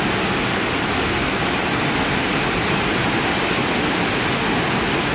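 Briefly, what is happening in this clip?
Steady, even rushing of air from a large CO2 laser cutting machine's fans and air system running.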